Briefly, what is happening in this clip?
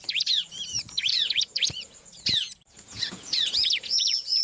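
Bar-winged prinia (ciblek) singing a fast, almost unbroken run of sharp, quickly falling chirps, with a few short breaks. Its wings flutter and there are soft thumps as it flits around the cage.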